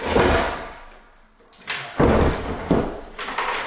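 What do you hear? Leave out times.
Old barnwood plank knocking and scraping against the wall and the boards below as it is fitted into the top row: a string of irregular wooden knocks and clunks.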